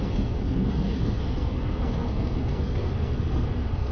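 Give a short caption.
Diesel locomotive of a heavy coal train running steadily on the move, heard from the front of the locomotive: a constant low engine hum with rail and running noise.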